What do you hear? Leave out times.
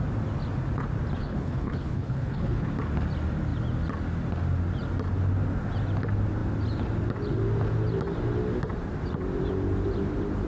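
Steady low engine rumble, its pitch shifting now and then, with scattered light clicks and knocks over it.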